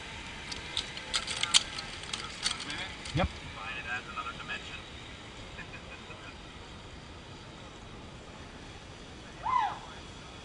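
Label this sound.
zip line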